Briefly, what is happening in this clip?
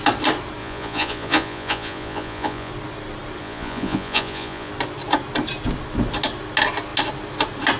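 Open-end wrench clicking against a loosening 14 mm nut and the 5 mm Allen key that holds its stud, as it is worked back and forth in short strokes. The sound is irregular, sharp metal clicks, some in quick clusters.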